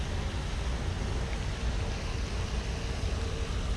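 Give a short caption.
Steady low rumbling outdoor background noise.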